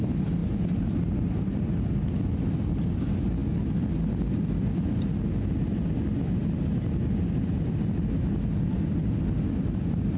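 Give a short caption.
Steady low rumble of an airliner cabin on descent: jet engine and rushing airflow heard from inside the cabin, with a few faint ticks now and then.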